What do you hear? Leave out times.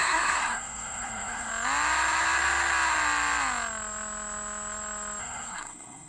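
Electric drill motor whining as it runs, its pitch stepping up and down with the trigger.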